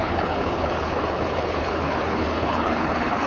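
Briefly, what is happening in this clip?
Black Hawk military helicopter flying over.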